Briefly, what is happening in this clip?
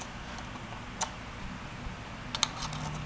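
Light, irregular clicks and ticks of hands handling and seating the ESC power-lead terminals on the center distribution board of a DJI Matrice 600 drone, over a faint low hum.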